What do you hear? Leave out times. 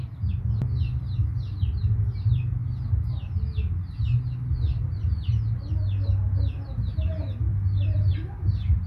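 Background bird sounds.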